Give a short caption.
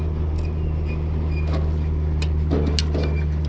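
A steady low mechanical hum with scattered light clicks.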